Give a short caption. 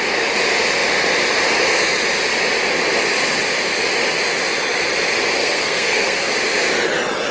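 Handheld gas torch burning with a steady hissing flame, preheating the edge of an aluminum wheel rim ahead of TIG welding.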